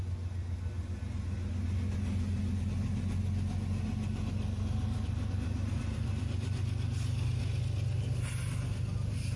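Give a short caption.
Diesel freight locomotive sounding its horn in the grade-crossing signal: long, long, short, long.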